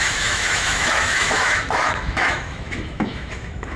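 Steel trowels scraping wet cement render on a wall and board: several short, rough scrapes in the first half, after which it goes quieter.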